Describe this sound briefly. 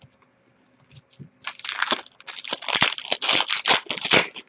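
Upper Deck hockey trading cards being handled and shuffled by hand.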